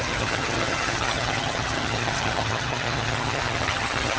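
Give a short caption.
Pondless waterfall's water running and splashing steadily down a rocky stream bed.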